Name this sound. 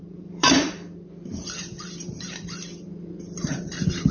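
knife sharpening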